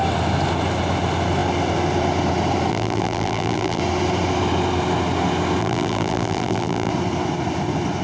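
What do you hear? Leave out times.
Marksan MS-1200 Mudmaster crawler combine harvester running steadily while cutting and threshing standing grain: a continuous machine drone.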